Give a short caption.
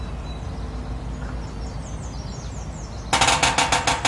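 Woodpecker drumming on a galvanized metal garbage-can lid.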